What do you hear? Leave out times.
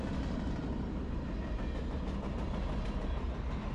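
Freight cars of a CSX manifest train rolling past close by. A steady loud rumble and rattle, with the wheels clicking over the rail joints.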